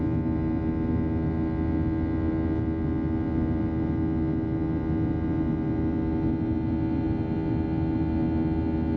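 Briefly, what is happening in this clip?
Boeing 737-800 cabin noise in the climb, heard inside beside the wing: the CFM56-7B engines' steady drone with several steady humming tones on top.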